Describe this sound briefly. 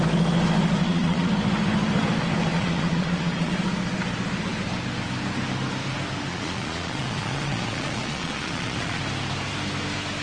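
Bass boat outboard motor running at idle speed as the boat creeps forward.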